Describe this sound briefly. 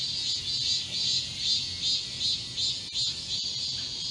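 Cicadas singing in chorus.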